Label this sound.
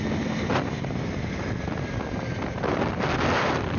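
quad bike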